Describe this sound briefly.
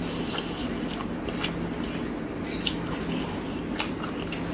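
A person chewing a mouthful of rice and curry, with scattered wet clicks and smacks from the mouth, over a steady low hum.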